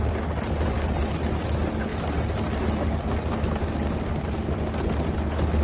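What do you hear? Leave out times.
Steady rushing and splashing of water along the hull of a pole-and-line tuna fishing boat at sea, with the boat's engine droning low underneath.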